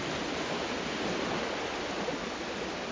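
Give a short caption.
Sea waves washing onto a pebble beach.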